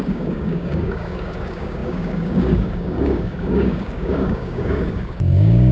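Sea-Doo jet ski engine idling with a rough, pulsing sound and water churning as it noses onto its trailer. About two-thirds of the way in, a much louder, steady low engine hum suddenly takes over.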